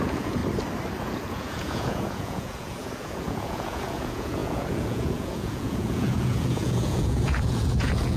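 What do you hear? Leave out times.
Low-flying aircraft passing overhead.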